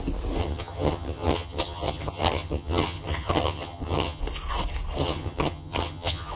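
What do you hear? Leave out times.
Close-miked crunching and chewing of a mouthful of shaved ice, a dense, continuous run of sharp crackling crunches.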